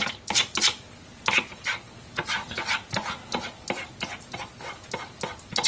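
Metal spoon scraping and tapping inside a yogurt tub as yogurt is spooned out into small bowls: a string of short, irregular clicks and scrapes.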